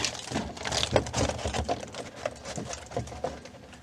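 Foil-faced sound-deadening mat crinkling and tapping as it is handled and pressed down by hand onto a car's steel floor pan: an irregular run of small crackles and light taps that thins out toward the end.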